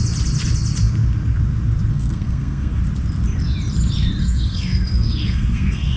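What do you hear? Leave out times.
Songbirds chirping.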